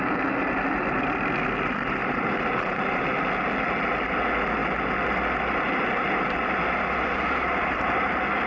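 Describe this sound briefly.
Vehicle pulling away from almost a standstill and gathering speed downhill.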